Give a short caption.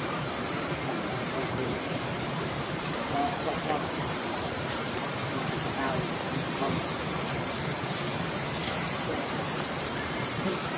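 Insect chorus of crickets or cicadas: a steady, high-pitched, rapidly pulsing trill.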